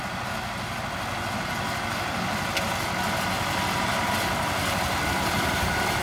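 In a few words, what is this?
tractor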